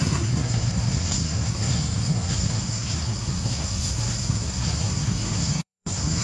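Insects chirring outdoors in a steady high-pitched drone over a constant low rumble. The sound cuts out completely for a moment about six seconds in.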